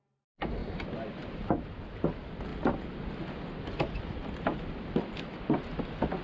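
Footsteps on the wooden planks of a jetty, about two sharp knocks a second, over a steady background rush; the sound cuts in suddenly under half a second in.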